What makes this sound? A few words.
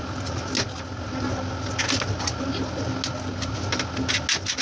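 fish handling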